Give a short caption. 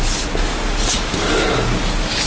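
A handful of faint short taps and scrapes from wooden strips and tools being handled on a workbench, over quiet workshop room tone.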